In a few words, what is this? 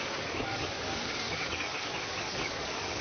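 griddle sizzling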